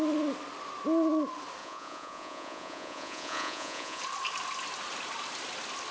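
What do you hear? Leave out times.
Owl hooting.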